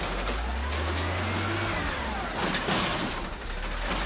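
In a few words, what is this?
garbage truck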